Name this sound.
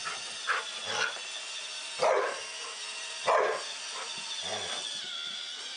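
dog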